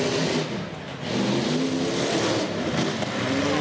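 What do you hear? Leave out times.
A modified tuff-truck pickup's engine revving hard as it drives over dirt mounds, its pitch climbing and falling again and again with the throttle.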